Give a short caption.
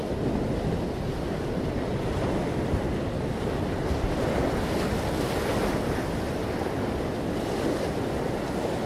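Ocean surf breaking and washing up over sand and around rocks.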